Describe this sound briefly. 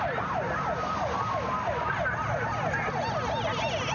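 Police car siren in rapid yelp.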